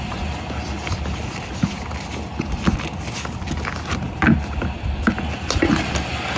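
Hands shuffling and rustling paper sticker sheets on a desk. There are a few sharp crinkling taps, the loudest about halfway through.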